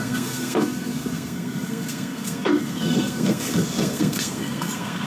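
Cabin noise inside a Mercedes-Benz O405NE trolleybus: a steady low hum, two loud clunks about two seconds apart, then a run of lighter knocks and rattles.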